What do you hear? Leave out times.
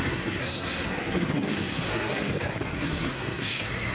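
Double-stack intermodal well cars of a long freight train rolling past: a loud, steady rumble and rattle of steel wheels on rail, with repeated clacks and brief high-pitched wheel squeals.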